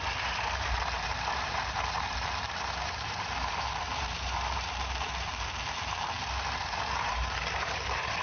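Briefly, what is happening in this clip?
Battery-motor-driven Miracle Bricks toy, a train of plastic gears spinning fast, giving a steady whirring clatter of plastic gear teeth.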